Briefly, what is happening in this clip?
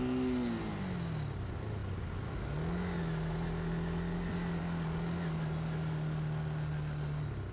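Motorcycle engine heard while riding.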